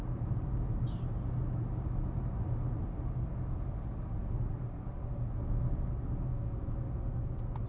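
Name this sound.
car engine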